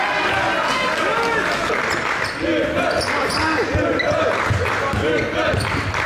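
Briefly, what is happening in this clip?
Live game sound in a large gym: a basketball bouncing repeatedly on a hardwood court, with players' voices calling out over it.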